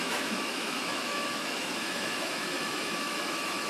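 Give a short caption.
Steady rushing noise of air-handling machinery, an even sound with faint steady tones running through it.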